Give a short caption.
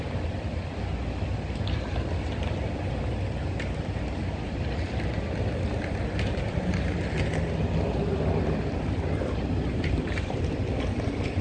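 Steady low outdoor rumble with wind on the microphone. Inline skate wheels roll over paving tiles, with scattered sharp clicks as the skates strike the ground during slalom footwork.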